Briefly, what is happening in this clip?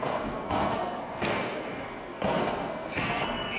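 Padel rally.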